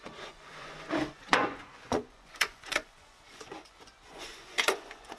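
A wooden drawer is pushed shut on metal locking slides, with a loose plywood top set down on it: a string of sharp wooden knocks and clicks over a low rubbing slide.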